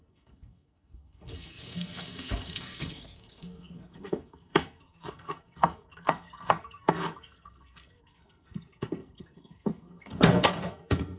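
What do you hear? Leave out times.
Water running from a kitchen tap into a sink in short spells.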